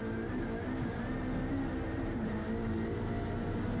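Turbocharged Honda K-series four-cylinder of a front-wheel-drive Integra time attack car running hard under load, heard from inside its stripped cabin. Its pitch holds fairly steady with a slight rise.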